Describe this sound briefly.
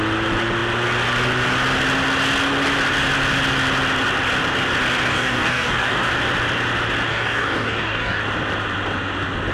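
Honda CBR1000F's inline-four engine running at a road cruise, rising gently in pitch a few times, under a heavy rush of wind over the microphone.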